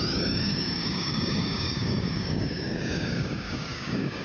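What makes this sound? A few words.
ducted fan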